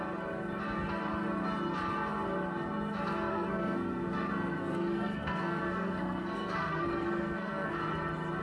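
A partial peal of four swinging church bells ringing together, their strikes overlapping about once a second over a continuous hum. The bells are tuned a', f♯', e' and d'. Two are heavy baroque bronze bells cast in 1736 by Johann Baptist Dival, of 1,100 and 1,400 kg. Two are newer bells cast in 2013 by Perner, of 421 and 706 kg.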